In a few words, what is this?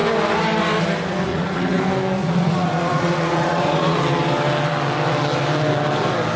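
race car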